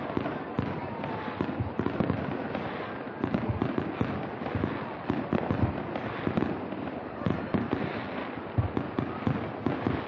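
Aerial fireworks display: a rapid, irregular barrage of sharp bangs and pops from bursting shells.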